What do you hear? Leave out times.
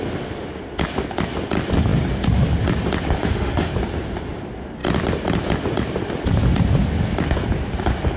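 Aerial fireworks display.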